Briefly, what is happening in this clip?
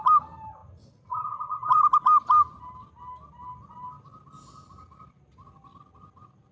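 Zebra dove (perkutut) cooing: a dozen phrases of quick, rolling staccato notes, some of them very loud, with short pauses between.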